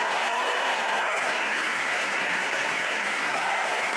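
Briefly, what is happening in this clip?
Concert audience applauding loudly right after the final chord.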